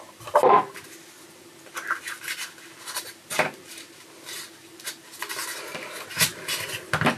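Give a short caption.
A camera lens being worked out of a tight-fitting cardboard box and handled.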